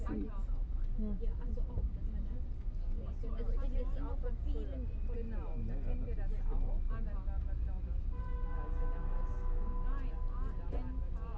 cologne, main station, in the train before leaving
recorded june 6, 2008. - project: "hasenbrot - a private sound diary"